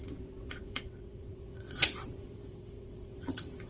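Knife cutting shallots on a wooden cutting board: several separate crisp cuts and taps, the loudest about two seconds in and a quick pair near the end. A faint steady hum runs underneath.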